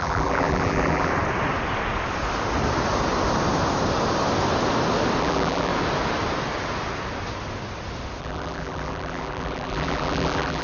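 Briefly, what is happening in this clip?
Surf on a beach: waves breaking and washing up in three swells.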